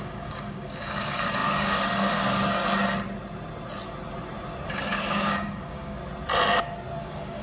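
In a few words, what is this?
bench grinder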